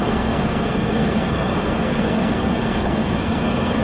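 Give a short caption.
Fire engine diesel engines and pumps running in a steady drone, supplying water to the hoses and the aerial ladder's monitor.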